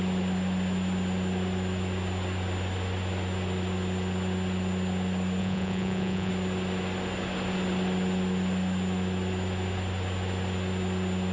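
Steady cockpit drone of a de Havilland Canada DHC-6 Twin Otter's two Pratt & Whitney PT6A turboprop engines and propellers in the climb, a low even hum with an unchanging pitch that dips slightly in loudness about halfway.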